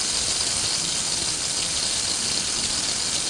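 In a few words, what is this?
frying food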